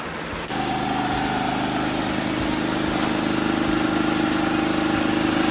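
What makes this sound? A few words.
generator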